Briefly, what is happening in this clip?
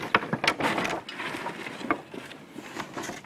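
Footsteps and loose scrap boards knocking and shifting on a pile of lumber.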